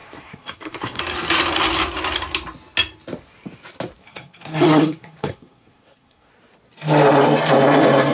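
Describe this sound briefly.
Handling noise from a phone being moved about: fabric brushing against the microphone.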